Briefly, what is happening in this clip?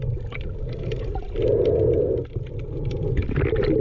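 Water gurgling and sloshing around an action camera at and just under the surface, with a low rumble and many scattered clicks and knocks.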